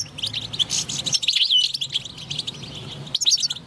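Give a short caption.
European goldfinch singing: a fast, unbroken stream of high twittering chirps and trills.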